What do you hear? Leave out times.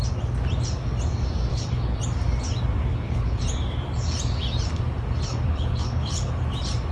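Small backyard songbirds chirping and calling throughout.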